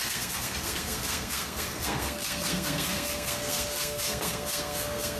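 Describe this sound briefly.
Paintbrush scrubbing acrylic paint across a stretched canvas.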